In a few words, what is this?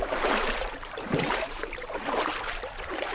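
paddle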